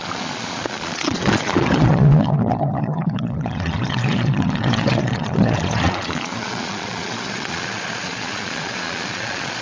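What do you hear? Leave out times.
Waterfall: a steady rush of water pouring onto rocks and a shallow stream.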